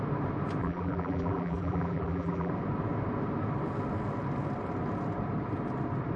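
Steady road and engine noise inside a car driving at road speed.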